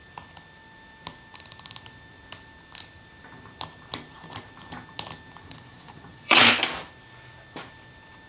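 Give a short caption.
Small metallic clicks and taps of steering-rack parts being handled on a steel workbench.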